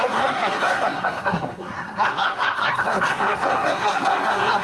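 Audience laughing after a punchline: many people laughing together. The laughter dips briefly and swells again about two seconds in.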